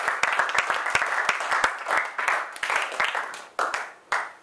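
Small audience applauding at the end of a talk. Dense clapping thins out about three and a half seconds in, leaving a few last separate claps.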